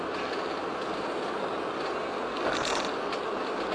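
Steady road and tyre noise of a moving car heard from inside its cabin by the dashcam, with a brief louder rattle a little under two and a half seconds in.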